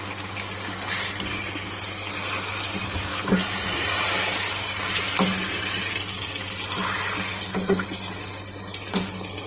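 Fish curry simmering in a nonstick pan as a spatula gently turns the fish pieces, with a few light clicks of the spatula against the pan over a steady low hum.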